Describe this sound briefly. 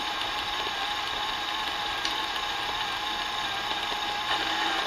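Small Lego electric motor and its gearing running steadily, with a whine that sinks slowly in pitch.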